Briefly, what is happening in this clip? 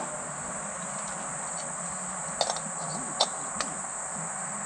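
A steady high-pitched chorus of insects, typical of crickets, with a few sharp clicks and taps scattered through it.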